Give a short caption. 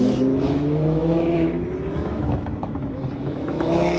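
Motorcycles and cars accelerating past in street traffic, their engine notes rising and falling.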